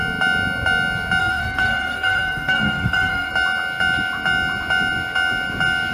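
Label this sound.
crossing bell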